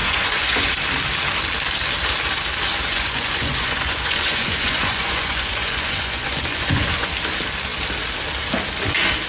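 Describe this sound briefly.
Pork and tofu sisig frying with a steady sizzle in a nonstick wok while a slotted spatula stirs it. A few sharp knocks of the spatula against the pan come through.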